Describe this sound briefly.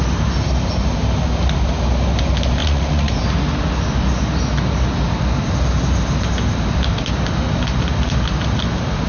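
Azara's agouti foraging in dry leaf litter.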